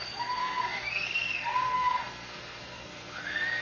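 High whoops or whistle-like calls from a club audience between songs: four separate calls, each rising then falling in pitch over about half a second. A faint steady high whine fades out in the first second and a half.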